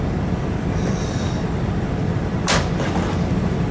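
Small handling sounds at a fly-tying bench: a brief faint high scrape about a second in, then one sharp click near the three-second mark, over a steady room hum.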